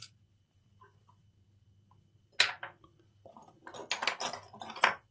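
Small handling noises at the repair bench as a chip is taken out and set on the board: a brief click, then a sharp tap about two and a half seconds in, followed by a second or so of rustling and small clicks.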